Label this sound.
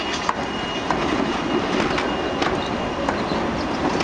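tram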